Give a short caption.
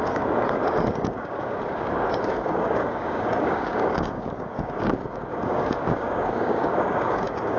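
Steady rushing wind noise on the microphone of a camera riding on a moving bicycle, with tyres rolling on asphalt. A few sharp knocks come through.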